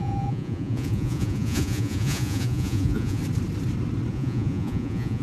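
Low, steady rumble of a car heard from inside its cabin. A held tone cuts off just after the start, and a faint crackling comes through between about a half and two and a half seconds in.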